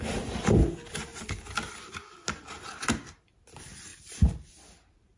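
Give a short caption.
Cardboard perfume boxes being handled: rubbing and scraping of card against card with many small clicks, and a few dull knocks.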